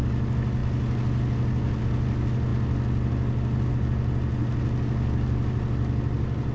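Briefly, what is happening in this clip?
A car driving at a steady pace: a steady low engine hum with road noise.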